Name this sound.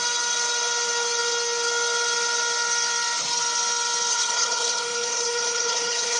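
CNC router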